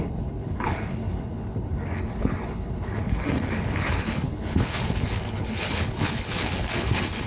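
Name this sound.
cellophane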